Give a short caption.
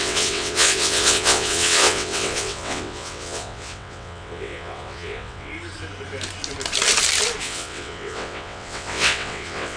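Foil trading-card packs being torn open and crinkled, in scattered bursts of crinkling and tearing, with cards shuffled in hand.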